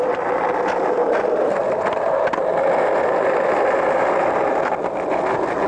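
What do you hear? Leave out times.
Skateboard wheels rolling on asphalt and concrete, a steady roar.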